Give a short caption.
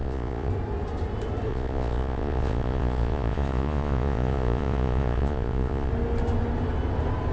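Mercedes-Benz O405NH midi bus with a Voith automatic transmission pulling away and cruising.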